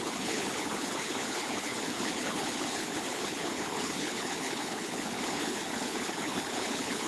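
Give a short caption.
Steady rushing of a broad curtain of water falling from a bridge into a canal and splashing onto the water below.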